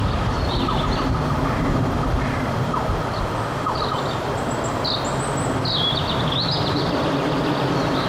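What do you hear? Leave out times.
Birds chirping in short scattered calls over a steady outdoor background noise.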